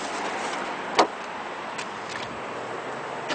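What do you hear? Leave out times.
Metal shopping cart rolling over parking-lot asphalt: a steady rattling rumble with scattered clicks and knocks.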